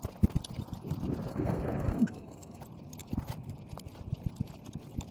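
Welded wire mesh panels on the ground being walked on and handled: scattered light knocks and metal rattles, busiest in the first half.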